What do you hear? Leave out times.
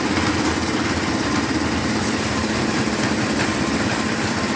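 Small engine of a portable concrete mixer running steadily at constant speed during a concrete pour.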